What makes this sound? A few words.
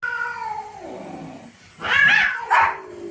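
dog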